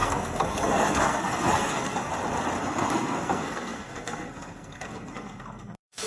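An excavator bucket crushes a shed, with its sheet-metal roof and wooden frame crunching, cracking and splintering in a dense, continuous clatter that fades over the last seconds. Near the end it breaks off abruptly, and a brief steady tone follows.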